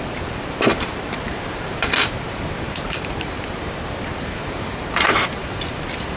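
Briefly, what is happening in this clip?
A small Brinks padlock and metal lockpicks being handled: irregular sharp metallic clicks and clinks.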